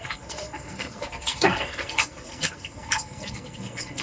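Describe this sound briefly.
Close-up eating sounds: oysters being chewed and slurped.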